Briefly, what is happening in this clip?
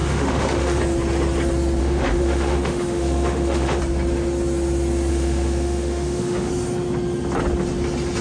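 Kubota 080 mini excavator's diesel engine running.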